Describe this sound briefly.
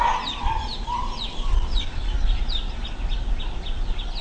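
Domestic poultry calling: a long run of quick, high, repeated peeps.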